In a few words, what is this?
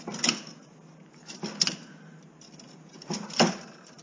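bolt cutter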